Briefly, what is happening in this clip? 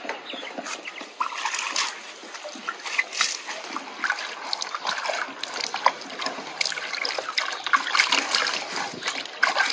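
Water splashing and trickling in uneven bursts, with small clicks scattered through.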